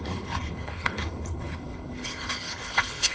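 Paper rustling as the pages of an old hardcover picture book are handled and turned, with a sharp snap of the page near the end.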